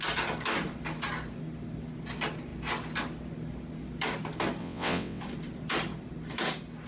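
Metal clicks and clunks from an x-ray wall bucky's cassette tray as a 14 by 17 image receptor is slid in and the tray's holders are pushed shut around it: about a dozen sharp knocks at uneven spacing, with a louder one at the very end.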